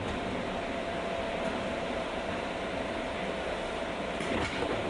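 Interior sound of a JR West 201 series electric train's motor car (MoHa 201): a steady rumble and hiss with a faint steady tone, and a short clatter about four and a half seconds in.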